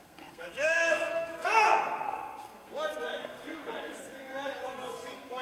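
Two loud, high-pitched shouts, about one and two seconds in, during martial-arts sparring, followed by quieter voices.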